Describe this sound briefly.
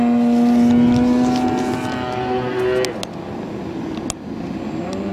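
30cc single-cylinder two-stroke gas engine of an MX2 RC aerobatic plane in flight, revving up and down over and over, its pitch rising and falling.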